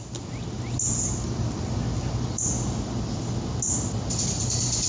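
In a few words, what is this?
bird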